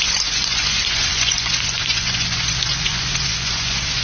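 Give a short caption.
Sliced onions sizzling in hot oil in a kadhai, a dense crackling hiss with scattered sharp pops, freshly added and frying toward brown.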